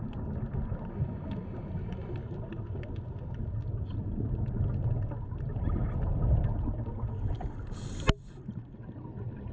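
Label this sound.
water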